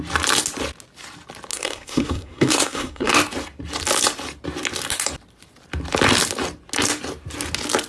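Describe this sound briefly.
Slime being squeezed and kneaded by hand, giving irregular bursts of crackling and popping, in several clusters with short pauses between them.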